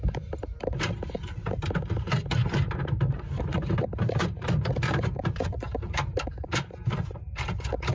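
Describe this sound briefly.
Plastic parts of a capsule toy vending machine being forced together by hand as its coin mechanism is pushed into a tight slot in the base: irregular clicks, knocks and scrapes over a low rumble of close handling noise.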